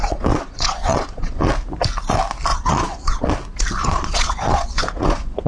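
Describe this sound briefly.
Close-up crunching and chewing of chunks of frozen coloured ice, a fast, continuous run of crisp bites picked up by a clip-on microphone.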